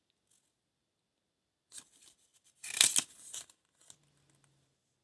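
A folded paper leaflet being handled and turned, giving short crinkling rustles: a light one about two seconds in and a louder, sharper one about three seconds in, then a faint rustle.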